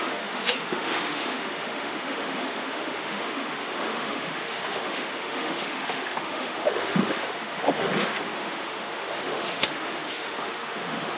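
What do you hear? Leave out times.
Shallow creek water running steadily over a stony bed, with a few faint clicks scattered through it.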